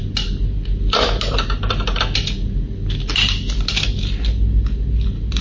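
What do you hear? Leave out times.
Irregular light plastic clicks and clacks from a toy grabber claw snapping and handling chocolate bar wrappers.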